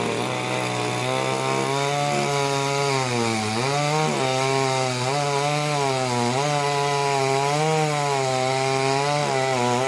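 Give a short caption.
Two-stroke petrol chainsaw at full throttle, cutting into a thick square timber block.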